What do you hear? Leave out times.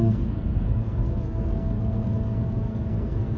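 Hyundai Kona N's turbocharged four-cylinder engine and road noise heard from inside the cabin while cruising.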